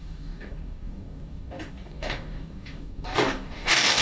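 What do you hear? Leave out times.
Power screwdriver run in several short bursts.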